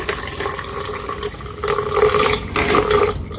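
Tea-based brine poured through a metal mesh strainer into a plastic bottle, splashing and trickling steadily. A faint steady ringing pitch comes in during the second half as the bottle fills, and the sound cuts off abruptly just before the end.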